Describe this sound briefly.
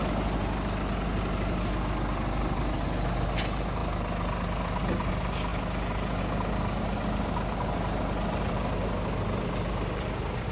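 Scania G450 truck's diesel engine idling steadily with a low rumble.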